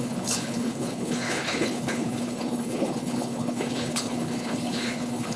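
Eating crab legs by hand: light clicks and crackles of crab shell being picked apart, with chewing, over a faint steady hum.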